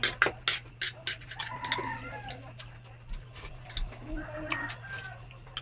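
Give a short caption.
Eating sounds.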